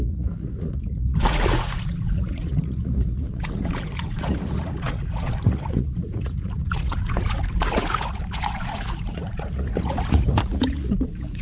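A hooked bass splashing at the water's surface beside a boat as it is landed by hand, with the biggest bursts of splashing about a second in and near the end, over a steady low rumble.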